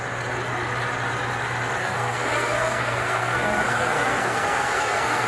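FIRST Robotics Competition robot's electric drive motors and gearboxes whirring steadily as the robot drives across a tiled floor.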